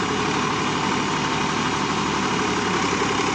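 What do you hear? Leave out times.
Massey Ferguson 7250 DI tractor's three-cylinder diesel engine running under load as the tractor, bogged deep in mud, tries to pull itself out.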